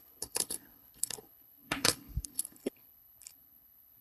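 Brass Hong Kong ten-cent coins clinking against each other as they are handled and picked up from a pile, in a few short clusters of light clicks.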